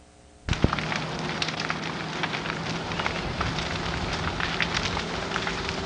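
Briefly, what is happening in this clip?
Large pile of burning timber crackling and popping.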